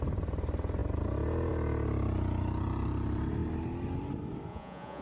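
Honda PC800 Pacific Coast's V-twin engine pulling away: the revs rise, dip at a gear change and climb again, while the sound slowly fades as the motorcycle rides off.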